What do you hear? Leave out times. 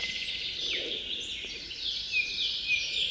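Forest birdsong: several birds singing at once, a dense mix of high chirps and trills that swells and eases in waves.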